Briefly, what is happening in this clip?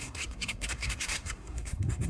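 Hand-sanding the cut edge of a black plastic clamp with sandpaper to take off the burrs: irregular short scratchy rubbing strokes. Wind rumbles on the microphone now and then.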